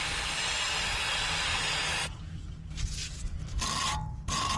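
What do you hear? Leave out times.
Wire brush scrubbing the rusty steel pad slide surfaces of a brake caliper carrier clean, in uneven back-and-forth strokes.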